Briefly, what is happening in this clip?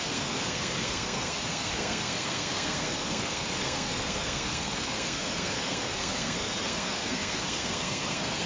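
Wide curtain waterfall's steady rush of falling water, an even hiss that is brightest in the high end.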